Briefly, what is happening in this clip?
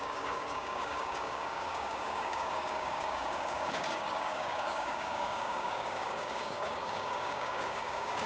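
Robot vacuum cleaner running across a wooden floor: a steady whirring hum from its motor and brushes, growing a little louder as it comes closer.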